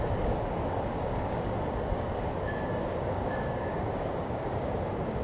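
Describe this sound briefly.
Steady low roaring of lake water heard from a distance, a sound easily mistaken for wind.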